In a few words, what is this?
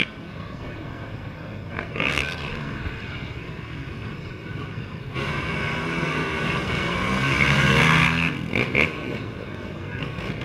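ATV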